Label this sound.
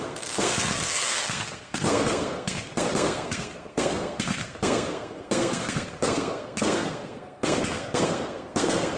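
fireworks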